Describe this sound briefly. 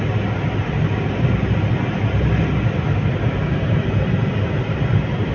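Steady rumble and hiss of a slow-moving vehicle's engine and tyres heard from inside its cabin.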